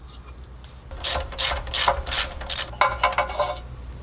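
Hand socket ratchet clicking while the spark plug is backed out of a Predator 301cc engine's cylinder head. About a second in there are five even ratcheting strokes, then a quicker run of clicks.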